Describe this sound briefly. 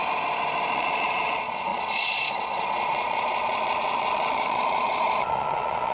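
Recorded truck-engine sound from a radio-controlled scale truck's sound module, a steady diesel drone with fixed pitch. It changes abruptly a couple of times.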